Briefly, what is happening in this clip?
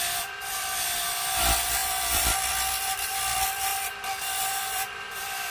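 Wood lathe running while a turning tool cuts the spinning segmented vase of rosewood, rengas and maple, in two bouts.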